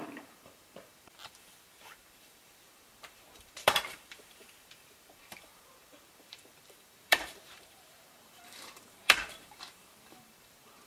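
Axe chopping firewood: three sharp strikes, irregularly spaced, with small knocks and clicks of wood between them.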